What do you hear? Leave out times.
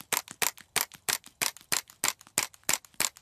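Suppressed .22 rimfire semi-automatic rifle firing through an AB Suppressor Little Bird.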